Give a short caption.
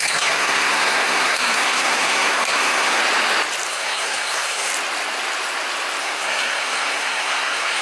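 Steady rain hiss.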